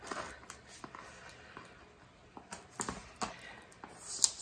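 Scissors cutting through the plastic shrink wrap on a cardboard box: faint, scattered snips, clicks and crinkles of the film, more of them in the second half.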